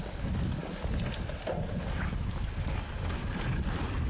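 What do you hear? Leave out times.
Wind buffeting an action camera's microphone with a steady low rumble as a mountain bike rolls through deep snow.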